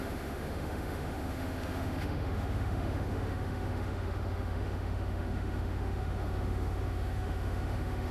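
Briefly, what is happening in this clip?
2011 Jaguar XF's 3.0-litre V6 engine idling steadily, a constant low rumble.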